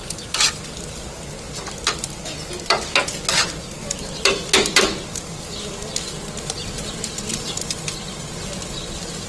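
Sharp clinks and knocks of utensils and hands working chopped doner meat in a steel pan, a cluster of them in the first half with the loudest about four and a half seconds in. Under them a steady hiss and hum runs throughout.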